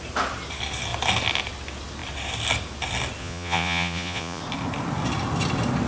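Bonsai training wire scraping as it is pulled through the fingers and wound around a young maple branch, in about four short rasping strokes; from about two-thirds in, a softer, duller handling rustle.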